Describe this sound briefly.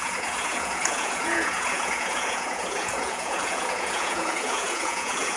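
Freight train cars rolling past with a steady rushing noise of wheels on rail.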